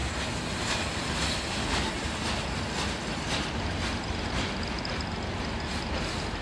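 Freight cars of a passing mixed freight train rolling by at steady speed, with a continuous rumble and wheels clicking over rail joints about twice a second. A faint high steady tone joins about three and a half seconds in.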